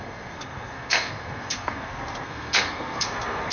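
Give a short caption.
Gas grill side burner being lit.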